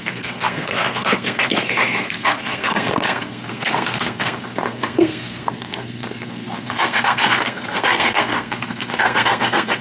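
Scissors snipping through paper, a run of short crisp cuts with the sheet rustling. The snips slow for a moment past the middle, then come quickly, several a second, near the end.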